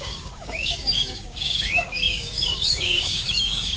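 Birds chirping: many short, high chirps in quick succession, often overlapping.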